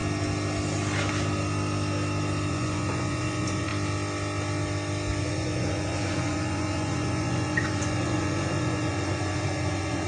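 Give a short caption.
A steady electrical hum in a small room.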